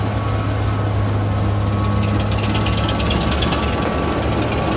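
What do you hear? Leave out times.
Class 25 diesel locomotive's Sulzer six-cylinder engine running as the locomotive moves slowly along the track.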